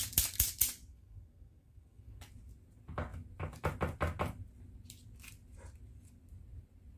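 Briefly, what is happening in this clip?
Rapid rattling clicks of an edding 750 paint marker's mixing ball as the marker is shaken.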